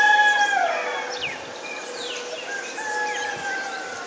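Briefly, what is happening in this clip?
Roosters crowing at dawn.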